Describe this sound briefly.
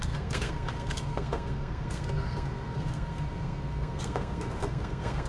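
Foil Pokémon booster packs being handled: light, irregular taps and crinkles as they are picked up and set down in a clear plastic tray, over a steady low hum.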